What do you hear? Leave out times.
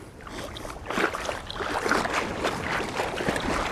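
Shallow lake water sloshing and lapping in a steady irregular wash.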